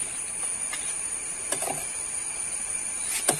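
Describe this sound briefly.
Sharp clinks of a steel ladle and steel utensils against pots and a steel plate while food is served.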